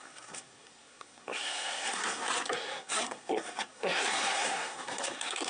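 An aluminium foil pie plate and plastic wrap crinkling and crackling as raw liver is packed into the foil plate by hand. The sound starts about one and a half seconds in, with several sharp crackles.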